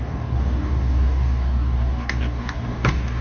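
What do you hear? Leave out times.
A steady low rumble with scattered light clicks and jingles, fitting a dog's collar tags as it pushes a ball around on artificial turf.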